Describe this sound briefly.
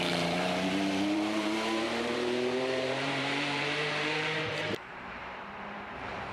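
Rally cars driven flat out past a stage roadside, one after another: engines revving up and dropping with each gear change and lift, among them a classic Porsche 911, a Mini rally car and a Renault Clio.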